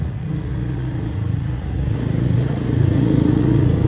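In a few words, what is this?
vehicle engine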